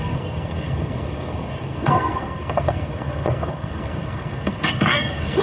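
A few sharp knocks and clinks of a metal hive tool against the wooden frames and box of a Layens beehive, each with a short ring; the loudest comes about one and a half seconds in, with a small cluster near the end.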